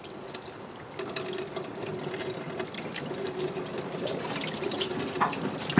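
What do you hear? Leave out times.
Water from a 2003 Kia Sorento's sunroof drain running out of the rubber drain fitting and off the body panel, splattering and dripping below.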